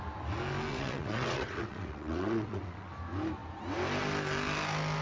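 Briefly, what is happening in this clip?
Monster truck's supercharged V8 engine revving hard, its pitch rising and falling several times.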